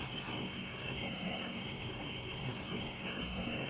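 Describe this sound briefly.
Chorus of crickets and other night insects: a steady high-pitched trill, with a regular pulsing chirp above it.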